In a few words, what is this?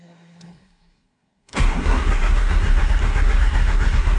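car engine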